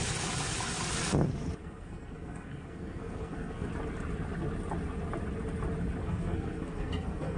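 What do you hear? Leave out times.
Chopped garlic sizzling loudly in hot oil in a nonstick wok as it is stirred with a wooden spatula.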